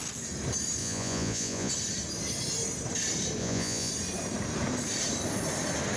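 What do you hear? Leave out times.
A freight train's boxcars rolling steadily past, steel wheels rumbling and clacking on the rails.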